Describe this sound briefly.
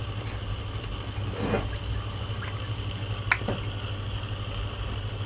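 Chop suey cooking in a pan: a steady hiss of simmering liquid and vegetables, with a few light clicks and a low steady hum.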